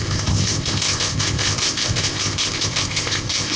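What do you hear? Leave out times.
Rapid, irregular clicking and rattling from the metal frame and rails of an open cable lift as it descends, over a steady low hum.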